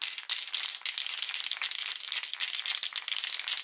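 Aerosol spray can of ink being shaken hard, the mixing ball inside rattling in a rapid, steady clatter.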